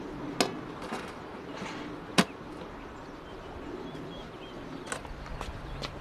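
Aluminium lid knocking against a round metal baking tray as it is put on: two sharp knocks, then a few lighter taps near the end. Birds chirp faintly in between.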